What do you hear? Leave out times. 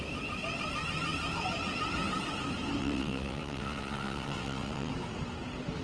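Thameslink Class 700 electric train moving out of the platform: a steady high electric whine from its traction equipment, in several wavering tones, over a continuous low rumble of wheels on rail.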